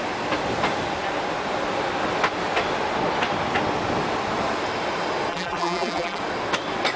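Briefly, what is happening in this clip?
Running noise of a DEMU commuter train, heard at an open window: a steady rumble with sharp clicks of the wheels over rail joints.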